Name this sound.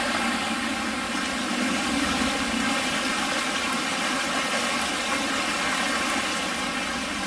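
spring water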